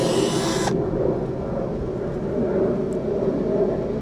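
Handheld cordless power pruning tool running in one short high whir during a pruning cut, cutting off sharply about a second in. A steady low drone carries on underneath.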